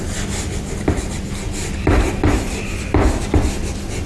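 Chalk writing on a chalkboard: faint scratching strokes with about six short, sharp taps as the letters are formed.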